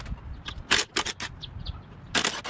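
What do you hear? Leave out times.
Cordless drill-driver run in a few short bursts, backing out the bolts that hold the engine shroud over the recoil starter of a Briggs & Stratton Quantum mower engine.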